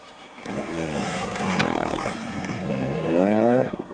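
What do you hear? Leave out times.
Rally car engines. First a Renault Clio rally car's engine revs up and down in repeated bursts.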